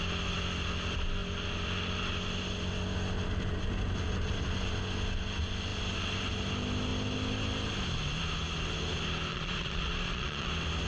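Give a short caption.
Motorcycle engine running at highway speed under heavy wind rush on the microphone.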